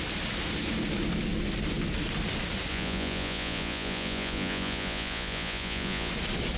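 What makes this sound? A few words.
thunderstorm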